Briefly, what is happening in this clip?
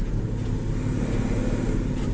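A 2006 Isuzu LT133P bus's engine running under way with a steady note.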